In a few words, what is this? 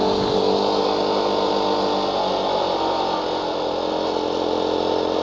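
motorcycle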